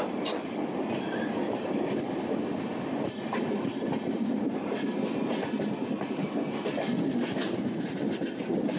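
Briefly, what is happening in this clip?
Passenger train running along the track: a steady rumble with the wheels clattering in irregular clicks over rail joints.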